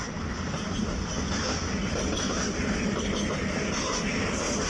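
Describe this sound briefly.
Long freight train of open-top wagons hauled by an ET22 electric locomotive rolling past at speed, with a steady rumble and wheels clattering over rail joints.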